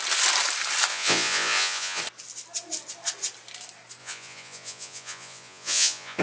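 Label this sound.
plastic gloves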